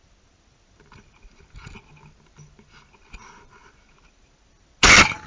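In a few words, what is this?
shotgun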